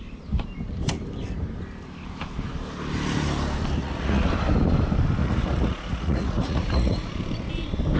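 Motor vehicles running close by: a low, steady engine hum, with a vehicle passing close, swelling loudest about three and a half to five and a half seconds in and then fading, plus a few short clicks and knocks.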